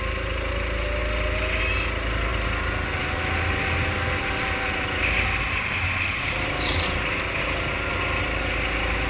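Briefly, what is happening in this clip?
Racing kart engine at speed, heard from onboard.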